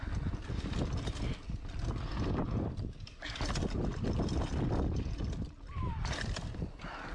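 Mountain bike riding fast down a dirt trail: wind buffeting the microphone, tyres on dirt, and the bike rattling and knocking over bumps. A brief falling squeak about six seconds in.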